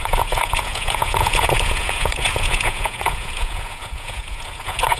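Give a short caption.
Lapierre Spicy full-suspension mountain bike descending a rough dirt and rock trail: tyres rumbling over the ground, rushing wind, and frequent sharp clatters and knocks as the bike hits stones and roots.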